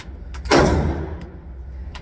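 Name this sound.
pistol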